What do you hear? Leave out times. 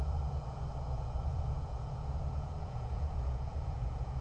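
Steady low rumble of a car running, engine and road noise with no sudden events.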